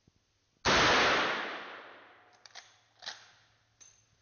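A single gunshot from a .38 Winchester lever-action rifle about a second in, very loud and echoing for about two seconds, followed by several sharp metallic clicks as the lever action is worked.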